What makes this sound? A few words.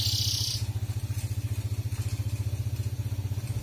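canary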